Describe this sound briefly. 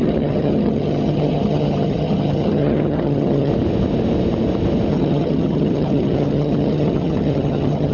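Light aircraft's engine and propeller running steadily in flight, with heavy wind rush over the microphone.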